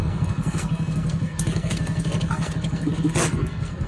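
An engine running with a steady, low, fast-pulsing rumble, with a few short clicks over it.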